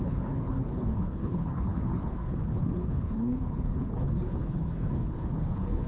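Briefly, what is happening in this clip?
BMW M4 Competition xDrive's twin-turbo inline-six running while the car is driven, over steady road noise. Its pitch holds steady for long stretches and rises and falls a few times as engine speed changes.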